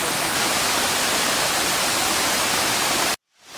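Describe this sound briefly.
Steady rushing of the Girlevik waterfall's falling water.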